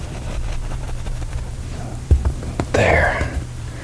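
A paintbrush rubbed softly on canvas in short upward strokes, faint, with a couple of small ticks about two seconds in. A steady low hum runs underneath, and a breath-like rush comes about three seconds in.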